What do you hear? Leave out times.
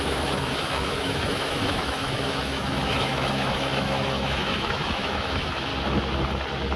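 Helicopter flying close by, with the fast steady beat of its main rotor and the high whine of its turbine.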